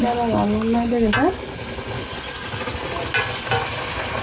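A knife peeling a mango over a metal pot lid: sharp clicks about one and a half seconds in and twice more near the end, as the blade knocks the metal, over a steady sizzling hiss. A drawn-out pitched call runs through the first second and a half and rises at its end.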